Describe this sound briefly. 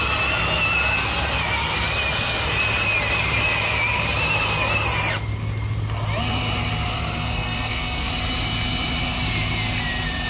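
Small electric motors and gearboxes of radio-controlled dump trucks whining as they drive through mud, the pitch rising and falling with the throttle.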